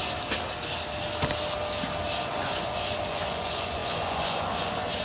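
Wood lathe running with a large mesquite log spinning on it: a steady motor hum with a thin, high whine held throughout.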